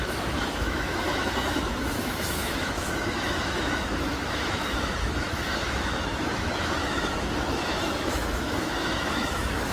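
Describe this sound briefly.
Amtrak Auto Train's autorack car carriers passing at speed: a steady rumble of steel wheels on rail with repeated clicking over the rail joints.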